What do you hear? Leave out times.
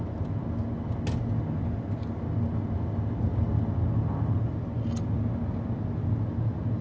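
Steady engine and road noise of a moving car heard from inside the cabin: a low rumble with a few faint clicks.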